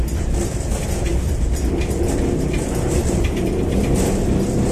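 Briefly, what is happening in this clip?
Interior ride noise of a Kyiv-12.03 trolleybus under way.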